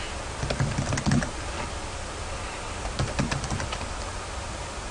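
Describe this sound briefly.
Computer keyboard typing: a few short runs of keystrokes with pauses between, over a steady low hum.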